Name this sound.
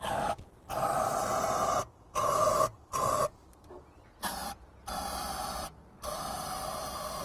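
aerosol spray can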